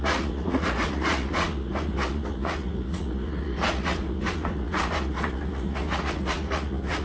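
Plastic clicking and scraping of a toy slime factory's mixing cup as its pink top is pressed and worked by hand, in quick irregular clicks about three a second.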